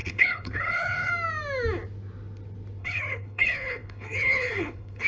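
French bulldog puppy crying in a run of high cries that rise and fall in pitch: three quick short ones, a long drawn-out cry of over a second, then four shorter cries about half a second apart.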